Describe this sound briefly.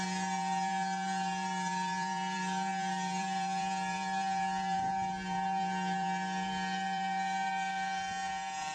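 Federal Signal Thunderbolt 1003 rotating civil defense siren sounding a loud, steady tone held at one pitch, its level swelling slightly as the horn turns.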